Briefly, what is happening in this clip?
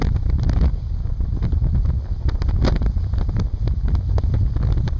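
Loud wind buffeting the microphone at a moving car's side window, rumbling and gusting irregularly, with road and tyre noise under it.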